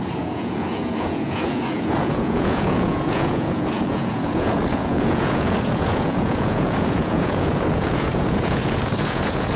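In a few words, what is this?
motorcycle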